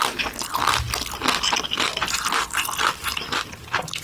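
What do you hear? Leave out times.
Close-miked chewing of crisp, red-seasoned vegetable kimchi.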